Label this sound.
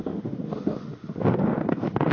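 microphone handling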